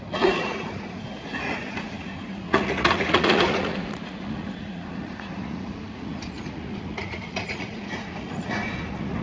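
Diesel engine of a long-reach demolition excavator running steadily, with loud crunching and clattering of brickwork and debris being torn down about half a second in and again around two and a half to three and a half seconds in, and a few lighter knocks later.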